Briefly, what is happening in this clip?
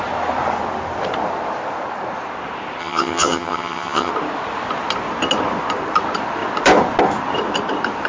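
Irregular sharp metal clanks and taps of hammer work on a mower part held in a vise.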